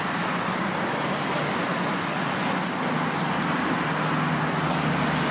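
Steady outdoor road-traffic noise: an even hiss with a faint low hum underneath.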